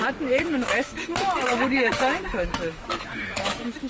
grube louise, digging a hole and conversations